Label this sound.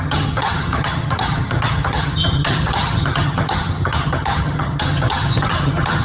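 table tennis ball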